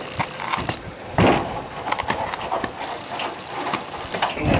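A filly's hooves knocking and scuffing on the floor of a stock trailer as she steps up into it: a few irregular knocks and clicks, with a couple of heavier thuds.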